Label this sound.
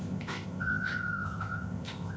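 dog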